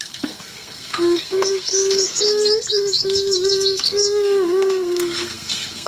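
Birds chirping, with a quick run of short, high, falling chirps in the middle, over a string of steady low whistle-like notes that stops a little before the end.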